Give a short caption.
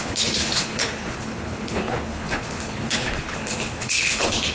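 Crab leg shells being cracked and peeled apart by hand: scattered sharp cracks and small crackles.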